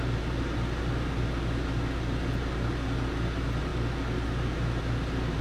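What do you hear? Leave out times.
12 V air conditioner running steadily on fan speed two, a low, even mechanical hum with a fan hiss over it, cooling under a load of about 400 watts.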